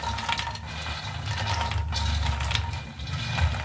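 Light, dry makhana (puffed lotus seeds) poured from a steel bowl into a non-stick kadai, landing and tumbling against the pan and each other as a scatter of soft clicks and rustles. A steady low hum runs underneath.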